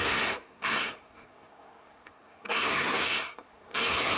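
Tyco HO slot car's small electric motor whirring on a dyno, cutting out and starting up again several times. The pickup shoes are losing contact, which the owner puts down to a shoe problem and touchy running.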